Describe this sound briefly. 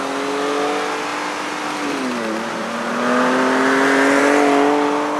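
Ford Ranger Raptor's 3.0-liter EcoBoost V6 revving hard, its pitch climbing and falling back several times.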